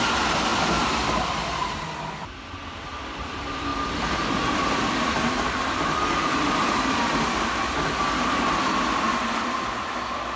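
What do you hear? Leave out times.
Keihan electric trains passing at speed close to the platform, three passes one after another: the rumble and rattle of wheels on the rails, with a motor whine that slides down in pitch.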